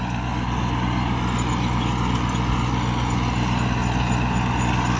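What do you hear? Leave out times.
Kubota A211N compact tractor's diesel engine running steadily under load while it pulls a disc plough through dry soil, with a steady high whine alongside the engine note.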